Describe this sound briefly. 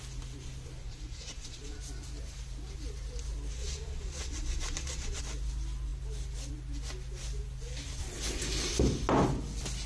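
Handling noise of a Milwaukee M18 battery's cell pack.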